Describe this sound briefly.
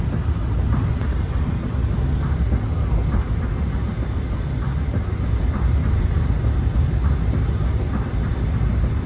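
Steady low rumble of a car driving at highway speed, tyre and engine noise heard from inside the cabin.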